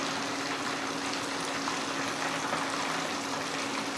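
Hot oil sizzling steadily as chicken 65 pieces deep-fry in a steel pan, a continuous fine crackling hiss, with a steady low hum underneath.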